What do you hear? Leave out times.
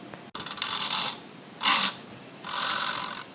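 Small hobby servo whirring in short bursts, about ten in all, as it swings the boat's FPV camera back and forth.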